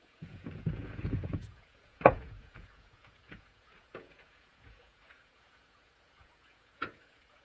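A low rustling rumble lasting about a second, then one sharp knock and a few lighter, scattered knocks.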